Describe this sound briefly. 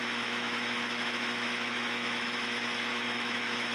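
Analog television static.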